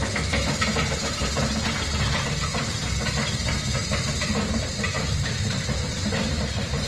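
Small tourist train running: a steady low engine rumble with irregular rattling and clicking from the cars.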